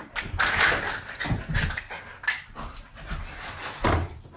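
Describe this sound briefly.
A dog panting and whimpering, mixed with the rattle and swish of a hand duster slapping wooden window blinds.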